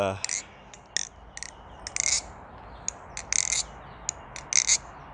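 MachineWise Mayrn Lite balisong being flipped, its metal handles and blade clicking and clacking together in sharp, irregular clicks, several a second.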